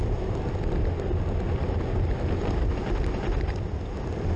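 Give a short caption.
Wind buffeting a GoPro's microphone on a road bike riding at about 65 km/h: a loud, steady rumble with hiss.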